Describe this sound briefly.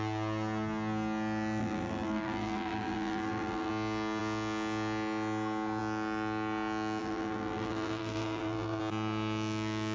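Cruise ship's horn blowing one long, steady, unbroken blast, sounded to mark the arrival of the new year.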